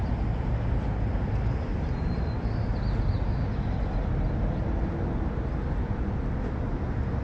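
Steady low outdoor rumble with no clear events, with a few faint high chirps about two and a half seconds in.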